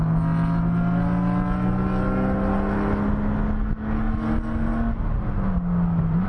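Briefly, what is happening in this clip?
BMW E30 race car's straight-six engine heard from inside the stripped, caged cabin under hard racing.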